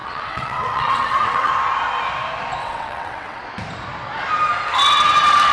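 Volleyball being hit back and forth in a rally: several sharp smacks of the ball, with players and spectators shouting, swelling into loud cheering about four and a half seconds in.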